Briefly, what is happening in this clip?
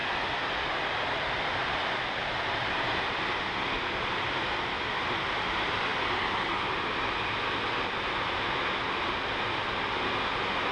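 Gas fire: a gas leak burning as a tall jet of flame, a loud steady roar that does not let up.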